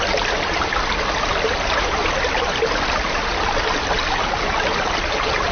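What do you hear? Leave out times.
River water flowing, a steady rushing babble with fine trickling detail.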